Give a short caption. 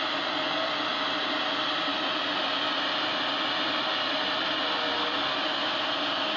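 Epilog Mini 24 35 W CO2 laser cutter running while cutting 3 mm wood.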